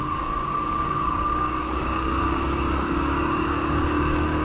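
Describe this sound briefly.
Motorcycle engine heard from a camera mounted on the bike, accelerating.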